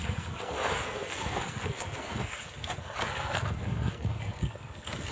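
Strong wind buffeting the microphone, with waves sloshing against a small fishing boat: an uneven rushing noise over a low rumble, with now and then a short knock.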